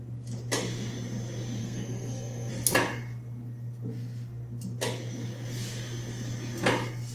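Electric reversible dough sheeter running with a steady motor hum while puff pastry dough is passed back and forth through its rollers. A sudden louder rush of noise comes about every two seconds, four times.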